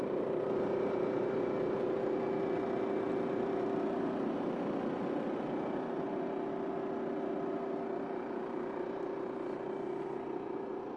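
2023 KAMAZ 54901 truck's 12-litre six-cylinder turbo diesel idling steadily and smoothly, heard close to the engine behind the cab, growing slightly fainter near the end.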